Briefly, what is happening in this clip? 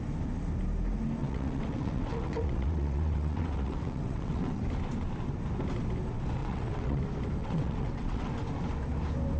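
Cabin running sound of a 1995 Nissan Diesel RM (U-RM210GSN) route bus under way, its FE6 diesel engine and driveline running steadily.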